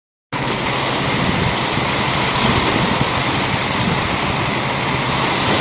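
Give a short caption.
Small Baltic Sea waves washing against granite boulders at the water's edge, with wind rumbling on the microphone and a low steady hum underneath.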